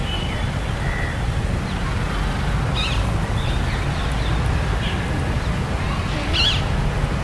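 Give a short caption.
Rose-ringed parakeets calling: short, sharp screeches.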